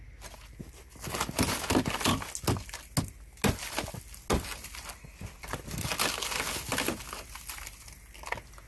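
Plastic tarp crinkling and rustling as it is handled and pulled into place, with two sharp snaps about three and a half and four and a half seconds in.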